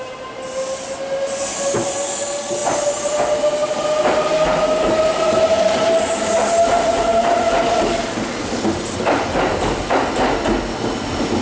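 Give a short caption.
Kintetsu 23000 series Ise-Shima Liner electric train pulling away.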